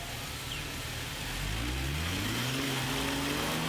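Off-road Jeep's engine under load on a muddy climb: a low rumble, then revving up about one and a half seconds in and held at high revs.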